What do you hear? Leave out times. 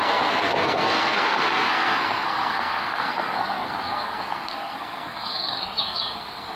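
A road vehicle passes by.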